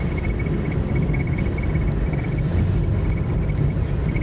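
Peugeot 106 driving, heard from inside the cabin: steady low engine and road rumble.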